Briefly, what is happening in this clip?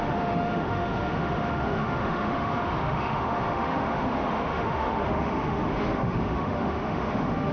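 SMRT C151 metro train running between stations, heard from inside the carriage.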